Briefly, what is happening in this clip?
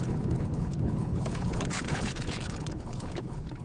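Glider's landing wheel rolling over grass.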